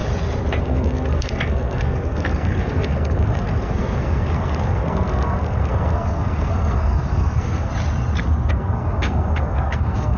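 Wind buffeting the microphone and tyre noise from an e-bike riding along a road, with a few sharp clicks.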